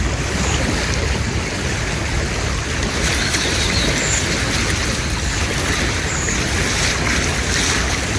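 A high, fast-flowing river rushing steadily, with wind buffeting the microphone.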